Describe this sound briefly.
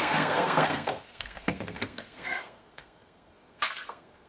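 Oven door opened on a hot baking tray of roast chicken thighs.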